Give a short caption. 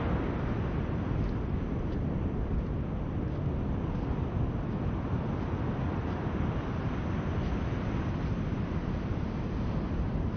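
Surf breaking and washing up the beach as a steady rushing noise, with wind buffeting the microphone.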